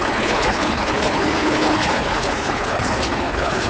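Steady city street traffic noise from passing vehicles, with a faint high whine rising about one and a half seconds in.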